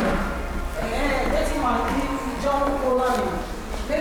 Gloucester Quays Shopping Centre, Gloucester, UK - Real Time Walk in a Shopping Centre.
A real time wander through the cavernous interior of a modern covered shopping centre. This place is never really busy and individual sounds are easily recognised and the ambient sounds change rapidly. Recoded with a MixPre 3 and 2 x Bayer Lavaliers
South West England, England, United Kingdom, 19 July 2018, ~15:00